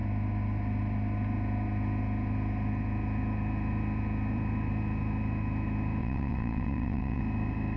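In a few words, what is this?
motorboat engine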